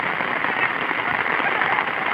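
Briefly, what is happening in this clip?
Rain falling steadily on a grass field and its puddles: an even hiss with no let-up.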